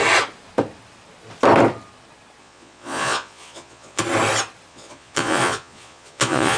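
A hand flat file rasping across the steel cutting blade of a pole pruner in about eight strokes, roughly one a second and closer together near the end. The dull blade is being sharpened along its original bevel.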